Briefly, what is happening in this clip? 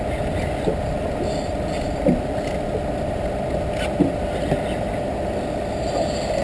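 Boat motor running steadily: a constant hum over a low rumble, with a few faint knocks.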